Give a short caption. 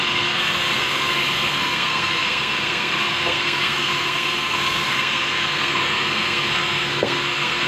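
Sawmill band saw running and ripping through large timber, a steady hiss and whine of the blade in the wood, with a few sharp knocks of boards being handled on the table.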